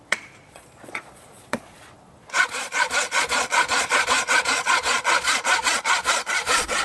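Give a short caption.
Hand saw cutting through a stick laid on a wooden chopping block, in quick back-and-forth strokes.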